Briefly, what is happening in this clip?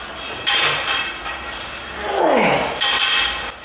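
Cable-pulley machine worked in repetitions.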